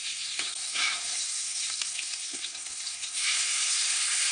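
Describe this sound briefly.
Food frying in hot oil in a large aluminium pot, stirred with a metal spatula that scrapes and knocks against the pot.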